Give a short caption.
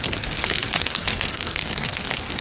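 A freshly lit campfire of birch bark and twigs crackling steadily, with many small pops as it catches.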